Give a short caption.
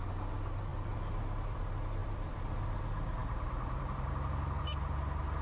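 Single-engine bush plane's piston engine and propeller running steadily, heard from inside the cockpit.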